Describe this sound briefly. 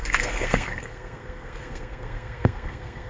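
Wind buffeting the microphone.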